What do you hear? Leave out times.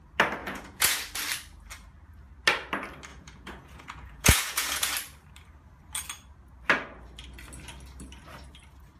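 Hand tools working on a bare Hyundai Accent engine during disassembly: scattered sharp metal clicks and knocks.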